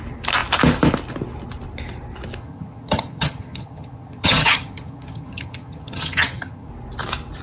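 Plastic wrapping on a Zuru Mini Brands capsule ball crinkling and tearing as it is handled and unwrapped, in short scattered bursts, the loudest about half a second in and a longer tear near the middle.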